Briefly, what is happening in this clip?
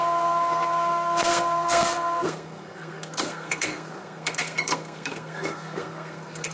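Angle grinder running with a steady whine, cutting into steel in a few short strokes.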